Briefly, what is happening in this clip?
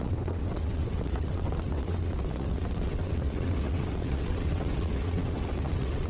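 Helicopter in flight heard from inside the cabin: steady, loud engine and rotor noise.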